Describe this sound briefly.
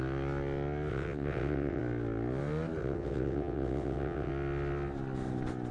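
Pit bike engine, heard close up on board, revving hard under race throttle. Its pitch climbs and falls repeatedly as the rider opens and closes the throttle and works through the gears.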